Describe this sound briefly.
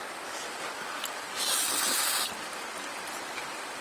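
Steady rushing of a shallow river flowing over stones.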